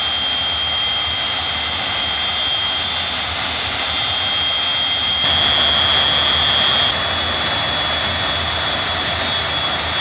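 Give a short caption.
Rolls-Royce Avon Mk 1 axial-flow turbojet running: a steady jet roar topped by a high compressor whine.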